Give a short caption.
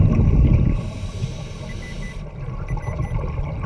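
A scuba diver's breathing through a regulator heard underwater: hissing inhalations alternate with bubbling exhalations, about three breaths.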